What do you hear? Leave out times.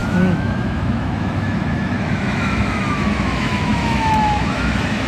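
Steady rumble of road traffic from a toll road.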